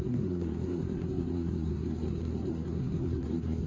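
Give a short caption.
Turbocharged 2008 Suzuki GSX-R1000 inline-four engine idling steadily at about 1,300 rpm just after starting. It is still cold and in the ECU's warm-up phase, running on a standalone MaxxECU tuned for E85.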